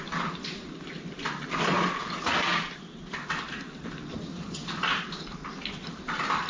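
Scattered light knocks and clatter of tableware and household handling, the loudest two close together about two and two and a half seconds in, with smaller ones later.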